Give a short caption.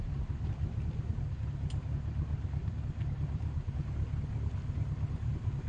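Boat engine running at low speed, a steady low rumble, with a few faint clicks.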